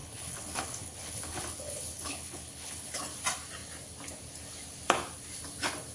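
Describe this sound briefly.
A metal spoon stirs grated raw mango in a non-stick kadai. It scrapes and taps against the pan at irregular intervals.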